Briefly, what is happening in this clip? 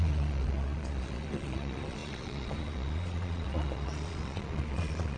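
A vehicle engine idling with a steady low hum, joined by a few light clicks and knocks.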